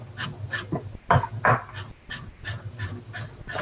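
Chef's knife slicing red onion thin on a wooden cutting board: a faint, steady run of knife taps about three to four a second, with two slightly louder knocks a little over a second in.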